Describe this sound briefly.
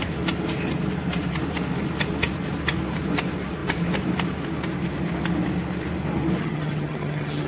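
A wet cloth soaked in paint thinner rubbing and scrubbing over glazed ceramic wall tiles to lift stuck glue residue, with scattered faint clicks. A steady low hum runs underneath.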